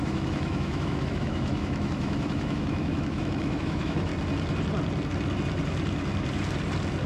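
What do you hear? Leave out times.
A motor vehicle's engine running steadily at an even pitch, with a few light clicks or rattles over it.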